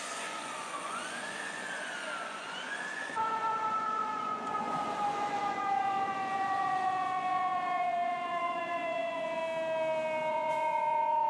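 Fire truck sirens, loud. First a siren wavers and sweeps up and down in pitch. Then, about three and a half seconds in, a different siren holds a long tone that slowly falls in pitch.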